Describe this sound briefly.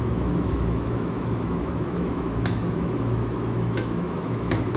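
A kitchen knife slicing a loaf of bread on a stainless steel plate.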